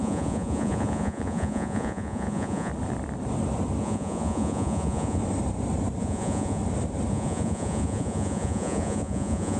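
Steady, loud drone of a small turboprop plane's engine and propeller, heard from inside the cabin while descending on approach to land.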